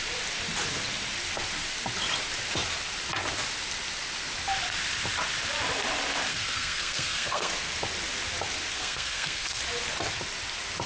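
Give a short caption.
Pork offal sizzling on a flat iron griddle as it is stirred and turned, a steady frying hiss broken by frequent sharp clicks and scrapes of metal spatulas on the plate.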